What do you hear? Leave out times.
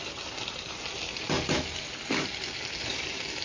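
Spaghetti cooking in a steel pot with a steady low sizzle, broken by scattered knocks and clinks of a wooden spoon and utensils against the pot.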